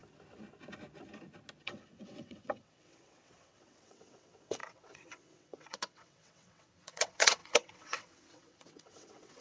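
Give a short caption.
Handling noise as a lever-action rifle and cartridges are readied at a shooting bench: rustling and light metallic clicks and clatter.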